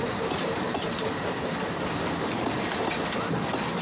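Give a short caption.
Narrow-gauge railway carriages rolling past close by, their wheels clattering and clicking over the rails in a steady, loud run of irregular clicks.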